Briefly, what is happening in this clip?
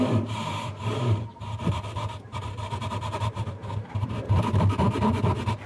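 Fine-toothed hand saw cutting through a small block of wood in quick back-and-forth rasping strokes.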